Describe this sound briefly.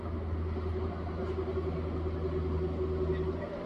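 Compact excavator's diesel engine running steadily as it digs.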